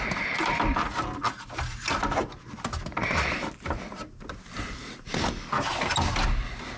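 Plastic under-dash trim panel and wiring being handled and pushed into place: irregular rustling and scraping with light clicks, and a sharper knock near the end.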